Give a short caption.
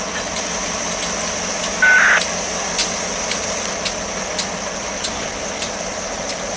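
Buffalo & Pittsburgh EMD GP38-2 diesel locomotives rolling slowly past at low throttle.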